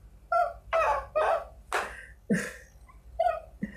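A man laughing in short breathy bursts, about seven of them over three seconds.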